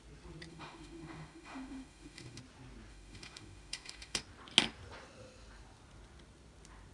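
A man singing faintly in the background, then a few sharp plastic clicks and taps as a pick-up pen and a small glue bottle are handled; the loudest click comes about four and a half seconds in.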